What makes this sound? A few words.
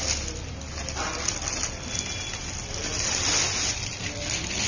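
plastic bag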